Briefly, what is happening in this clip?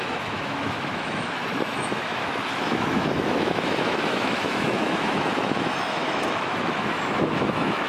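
Steady noise of congested road traffic: many cars, minibuses and buses idling and creeping in a jam.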